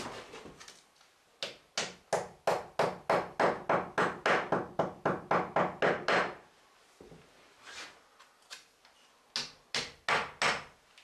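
Hammer blows driving a fixing into the wall to mount a hanger: a quick run of about fifteen sharp strikes, about three a second, then a pause and a few more strikes.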